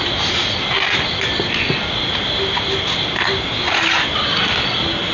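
Leaves rustling and crinkling in the hands as they are folded into a wrapper and tied with string, in several short bursts a second or so apart.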